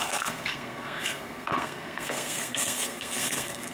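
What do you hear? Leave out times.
Small cardboard box being opened by hand, a few sharp clicks and scrapes of the card.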